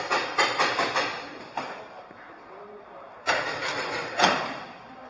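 Paintball markers firing: a run of rapid shots, about four a second, for nearly two seconds, then a second short volley about three seconds in.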